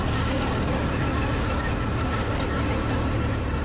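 Motorcycle on the move: a steady engine drone under the even rush of riding wind on the microphone.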